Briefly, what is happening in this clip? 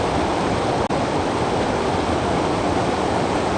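Steady rush of a mountain creek pouring over a rocky drop.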